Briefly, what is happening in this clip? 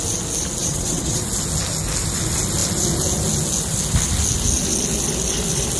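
Water from a garden hose spraying onto plants and soil, a steady patter like rain.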